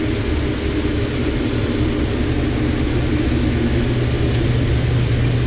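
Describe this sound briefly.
Combine harvester running steadily while cutting corn, heard from inside the cab: a dense, even drone of engine and threshing.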